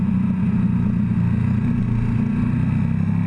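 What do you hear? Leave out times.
KTM 1290 Super Duke GT's V-twin engine heard from on board at track pace.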